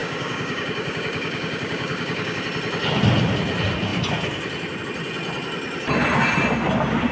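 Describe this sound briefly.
SANY hydraulic excavator at work in broken stone: its diesel engine runs steadily.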